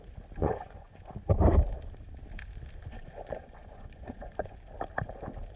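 Underwater audio of a diver's air bubbles and water gurgling as he swaps his snorkel for the BLU3 Nomad regulator: a short gurgle about half a second in and a louder one about one and a half seconds in, then soft crackling and small clicks over a low rumble.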